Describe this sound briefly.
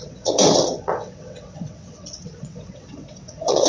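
Noodle cake shallow-frying in hot oil in a wok, sizzling and crackling in three long bursts, with only faint crackles between them.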